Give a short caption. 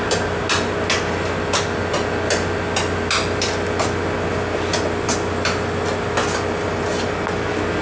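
A metal spoon clicking and scraping against a metal tray as a sugary coating is scooped and sprinkled over candy-coated apples.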